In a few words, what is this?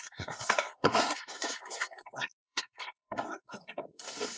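cardboard and paper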